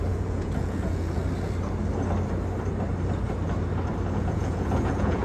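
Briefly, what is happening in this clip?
Steady rumble of motor vehicles or heavy machinery, with a constant low hum underneath.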